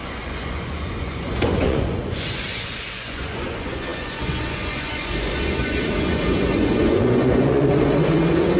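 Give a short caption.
Metro trains at a station platform.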